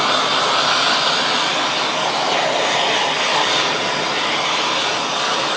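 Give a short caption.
Handheld gas blowtorch burning with a steady, loud hiss as its flame sears the outside of a rib roast.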